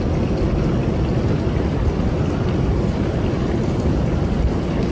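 Fish frying in a pan on a propane camp stove: a steady sizzle over the rush of the burner.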